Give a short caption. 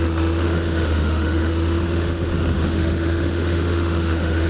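Motor grader's diesel engine running steadily at an even speed: a low drone with a constant higher hum above it.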